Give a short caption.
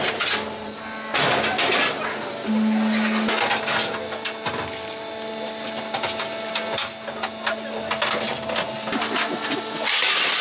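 Ron Arad's 'Sticks and Stones' chair-crushing machine running: a steady motor hum under irregular loud cracks and bangs as a chair is crushed and pushed out into its mesh chute. Crowd voices are faintly heard behind.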